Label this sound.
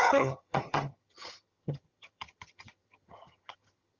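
cough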